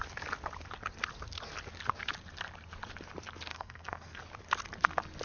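An animal making a run of short, irregular clicking noises and brief calls.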